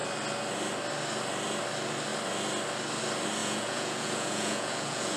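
Electric buffing machine running, its felt wheels spinning, with a briar pipe held against a wheel loaded with white diamond polishing compound. A steady whir and hiss that steps up in level right at the start.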